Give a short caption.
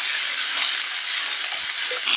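Pork and vegetables sizzling in a frying pan on an induction hob while a turner stirs and clinks against the pan.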